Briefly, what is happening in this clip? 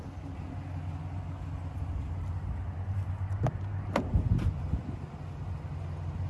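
Chevrolet Suburban's engine idling steadily, a low even hum.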